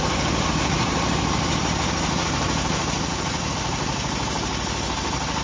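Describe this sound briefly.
Homemade bandsaw mill running steadily while teak timber is sawn into battens, a continuous machine drone with the blade cutting.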